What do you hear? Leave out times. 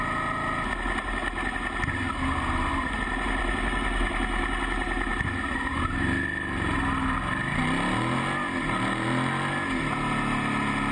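Motorcycle engine running under way, heard from a camera mounted on the bike, with steady wind noise.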